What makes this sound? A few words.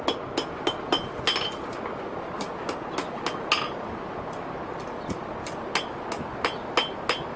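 hammer on anvil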